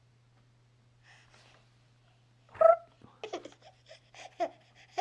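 Baby laughing: after a quiet pause with one soft breath, a loud squeal of laughter about two and a half seconds in, then a quick string of short, breathy giggles.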